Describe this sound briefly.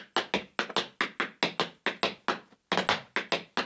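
Tap-dance shoe taps, digitally modified.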